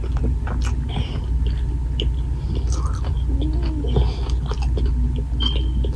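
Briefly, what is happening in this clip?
A person chewing a mouthful of taco, with many small clicks and smacks.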